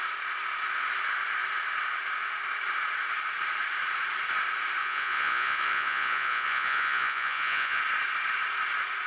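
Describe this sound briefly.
Sodi RT8 kart's 390cc engine running steadily at racing speed, picked up by a camera mounted on the kart itself.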